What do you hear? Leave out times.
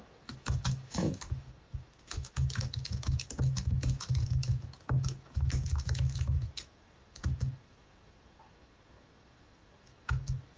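Typing on a computer keyboard.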